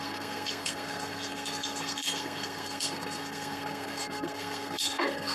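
Small metallic clicks and clinks of screws being started by hand into a 3D-printer kit's aluminium frame plate and extrusion, sparse at first, with a sharp click about four and a half seconds in and a handful more near the end. A faint steady hum runs underneath.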